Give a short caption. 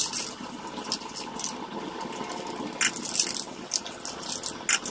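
A small dog eating her dinner at a wooden food dispenser: irregular sharp clicks and crunches, sometimes several in quick succession, with pauses between.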